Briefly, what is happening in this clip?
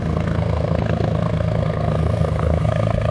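Air-ambulance helicopter approaching and descending to land, its rotor and engine noise growing steadily louder.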